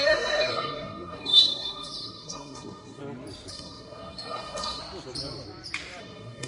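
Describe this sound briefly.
Basketball game sounds in a gym hall: the ball bouncing on the hardwood floor and players' and coaches' voices.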